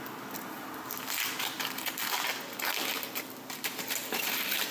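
Thin foil wrapper of a Kinder Surprise chocolate egg crinkling as it is peeled off by hand. It comes as a quick, irregular run of crisp crackles that starts about a second in and stops just before the end.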